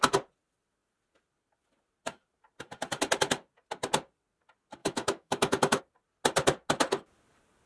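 Bursts of rapid, sharp clicking and tapping, several clicks a second, as a small white hand tool is worked against the pressed-steel body of a toy truck. The clicking stops near the end.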